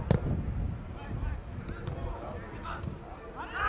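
Sound of a football pitch during play: faint shouts from players and spectators over a low rumble, with one sharp knock about a third of a second in and a louder shout near the end.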